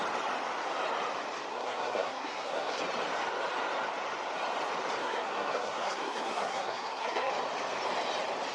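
Rake of railway passenger coaches passing close at speed: a steady rush of wheel and rail noise with occasional faint clicks.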